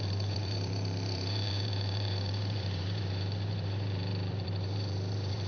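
Samsung top-load washing machine's wash motor, out of the machine and unloaded, running continuously at spin speed with a steady low hum. The repaired control board is now driving it in the spin cycle without stopping, a sign that the board works.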